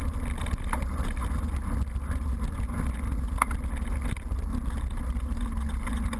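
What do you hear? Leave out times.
Mountain bike riding down a rough stony track: a steady, loud low rumble of wind and tyres on gravel on the bike-mounted camera's microphone, with occasional sharp knocks from stones and the bike rattling.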